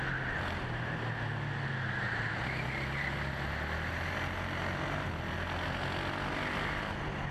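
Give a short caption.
KZ shifter kart's 125cc two-stroke engine running hard at racing pace.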